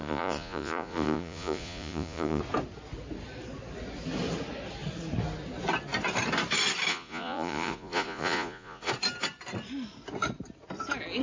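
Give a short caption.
Ceramic plates, mugs and cups clinking and knocking against each other and against a plastic bin as they are rummaged through by hand, many short irregular clinks.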